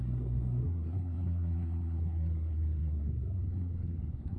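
Auto-rickshaw engine running, its low engine note changing about a second in and again near the end.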